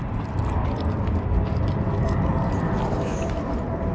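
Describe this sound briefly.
Lycan Shepherd puppy chewing a whole raw fish, its teeth crunching through the bones in irregular sharp clicks over a steady low rumble.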